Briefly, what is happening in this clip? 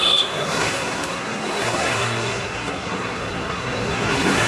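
City street traffic: a steady wash of road noise.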